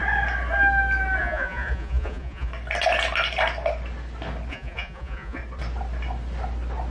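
A rooster crowing once for about two seconds in the background. About three seconds in comes a burst of glass clinks as a glass mug with a drink is lifted, followed by small mouth and swallowing clicks as she eats and drinks.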